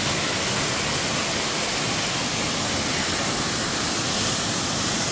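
Bridal Veil Falls and its creek in heavy winter flow, about two or three times their usual water: a steady rush of falling and running water.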